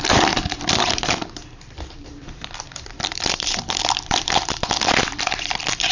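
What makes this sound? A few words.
cellophane wrapper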